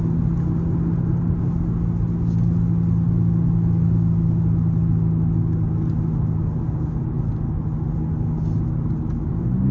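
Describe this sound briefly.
Car engine heard from inside the cabin while driving a wet circuit. It holds a steady drone.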